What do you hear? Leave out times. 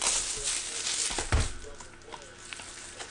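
Plastic wrapping and foil card packs crinkling and tearing as a box of Topps Gypsy Queen baseball cards is opened, in quick irregular crackles.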